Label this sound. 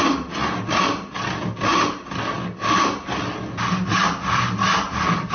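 hand saw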